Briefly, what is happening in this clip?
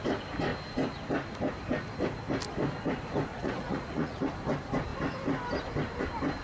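Queensland Rail C17 class steam locomotive No. 974 working under steam.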